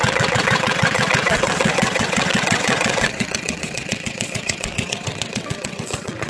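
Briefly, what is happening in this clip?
Peter diesel engine running with a steady chug of rapid, even firing beats.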